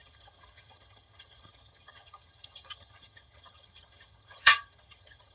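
Wood-and-straw cooking fire crackling with scattered small pops under a clay pitha pan. About three-quarters of the way through comes a single sharp, loud knock.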